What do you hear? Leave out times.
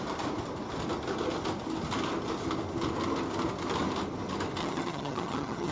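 Passenger coaches rolling past as the departing train gathers speed, with steady running noise and irregular clicks and rattles from the wheels and bogies on the rails.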